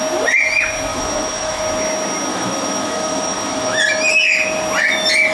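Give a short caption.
Canister vacuum cleaner running steadily with a constant whine while a toddler pushes its floor nozzle across the carpet.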